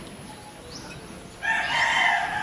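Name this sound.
rooster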